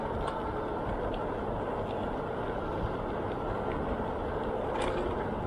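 Steady rumble of wind on the microphone and tyre noise from a bicycle rolling along an asphalt trail, with a few faint clicks.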